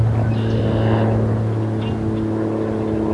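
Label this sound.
engine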